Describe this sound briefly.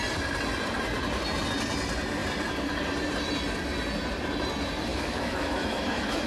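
Freight cars of a mixed freight train rolling past: a steady rumble with the clickety-clack of steel wheels over rail joints, and thin high squealing tones from the wheels.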